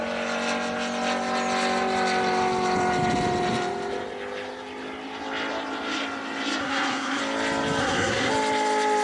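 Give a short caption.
Large-scale P-47 Razorback RC model's 250cc Moki five-cylinder radial engine driving a four-bladed propeller in flight.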